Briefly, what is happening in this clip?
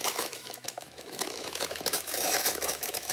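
Gift wrapping paper being torn and crumpled by hand as a present is unwrapped, a dense crackling and rustling full of sharp crinkles.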